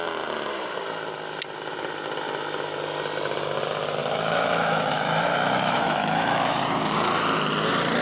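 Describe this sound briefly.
PTE 36cc two-stroke gas engine and propeller of a 70-inch 3DHS Slick RC aerobatic plane in flight, its pitch rising and falling as the throttle and the plane's passes change.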